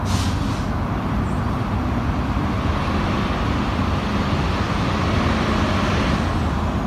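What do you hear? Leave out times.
Garbage truck engine running steadily.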